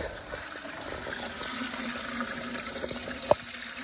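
Water running from a bathroom basin tap and draining down through the newly fitted basin waste and trap, run to test the new connections for leaks. One sharp knock about three and a half seconds in.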